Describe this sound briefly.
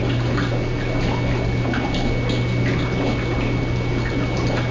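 HHO dry cell running: the electrolyte bubbling and fizzing with many small scattered pops, over a steady low electrical hum and a faint steady high whine. The cell is just starting to make gas.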